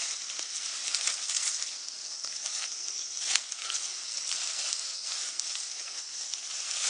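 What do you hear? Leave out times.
Outdoor ambience: a steady high-pitched hiss with scattered short rustles and crackles.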